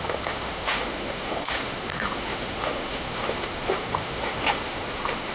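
Close-up sounds of a person eating: soft chewing and biting, with sharp, crisp crunches about half a second in, one and a half seconds in and four and a half seconds in.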